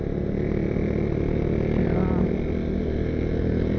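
Honda motorcycle engine running steadily at cruising speed while it is ridden, heard close up from the handlebars.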